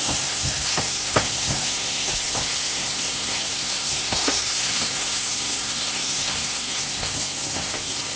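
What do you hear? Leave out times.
Beef burger patties and sliced onions sizzling in butter in a nonstick frying pan, a steady frying hiss. Scattered light scrapes and taps come from a slotted spatula stirring the onions.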